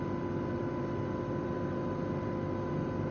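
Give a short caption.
Tractor running steadily from inside the cab while its hydraulics power the trailer's cover open, with a steady whine.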